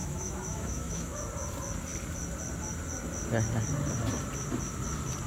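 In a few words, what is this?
insect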